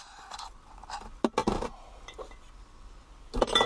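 Handling noise from a centre-console car fridge holding drink cans: scattered knocks and scrapes, two sharper knocks about one and a half seconds in, and a cluster of clinks near the end with a brief ringing note, as of a can or the lid being moved.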